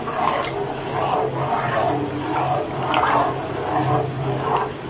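A spoon stirring soaked basmati rice through a pot of water, sloshing in repeated strokes about twice a second.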